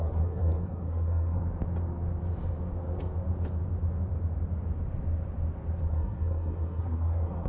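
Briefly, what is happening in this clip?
Riding noise picked up by a bicycle-mounted action camera: a steady low wind and road rumble, with a few sharp clicks scattered through.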